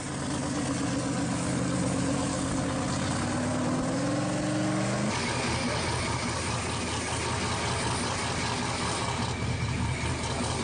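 Supercharged V8 of a 1969 Camaro Pro Charger street machine idling, loud and steady. Its pitch rises a little about three and a half to four and a half seconds in, and just before the middle the sound changes abruptly to a rougher, noisier idle.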